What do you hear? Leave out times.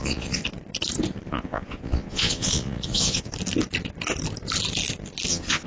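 Close-miked biting and chewing of crispy fried chicken: a steady run of irregular sharp crunches and crackles as the breading breaks up in the mouth.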